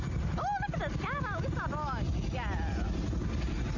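Tandem-rotor CH-47 Chinook helicopter flying low overhead, its rotors beating in a loud, steady low throb.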